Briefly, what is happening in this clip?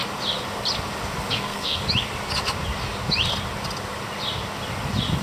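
Small songbirds chirping.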